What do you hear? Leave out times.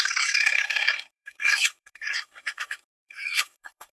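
Wood chisel scraping out a table-saw-cut groove in a weathered wooden board.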